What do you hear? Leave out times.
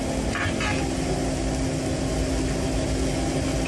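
Diced ham, onion, jalapeños and mushrooms sizzling steadily on a flat-top griddle over a steady hum.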